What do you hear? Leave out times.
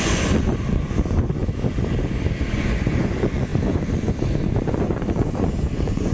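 Jet airliner noise from a Boeing 767-300 freighter at its stand, being started for pushback.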